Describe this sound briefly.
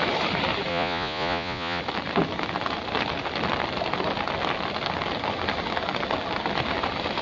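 Steady rain, with many small ticks of raindrops hitting an umbrella close overhead.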